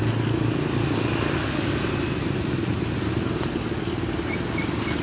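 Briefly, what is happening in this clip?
Steady engine noise of motor traffic, motorcycles among it, passing close by on a wet bridge.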